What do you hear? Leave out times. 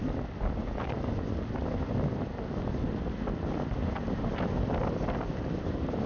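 Storm wind buffeting the microphone over heavy surf breaking along a pier, with a few sharper splashes of waves among the steady rumble.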